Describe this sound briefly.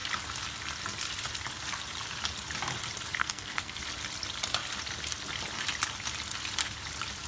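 Pomfret steaks shallow-frying in hot oil in a nonstick pan: a steady crackling sizzle with many small pops.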